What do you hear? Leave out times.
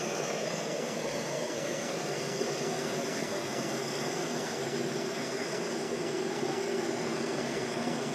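Kretor 15-litre stainless-steel industrial tilting blender running, its motor driving the blade through a papaya-and-water mix in a swirling vortex.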